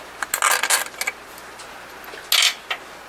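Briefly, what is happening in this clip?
Hand tools and small metal parts clinking, clicking and knocking at irregular intervals, with short scrapes, while the coolant water neck and its hose are unbolted and worked off the engine.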